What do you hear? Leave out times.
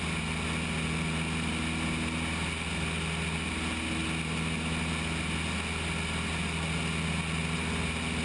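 Cessna 172's piston engine and propeller running steadily at climb power just after takeoff, heard from a camera mounted on the wing, with an even drone and constant airflow noise.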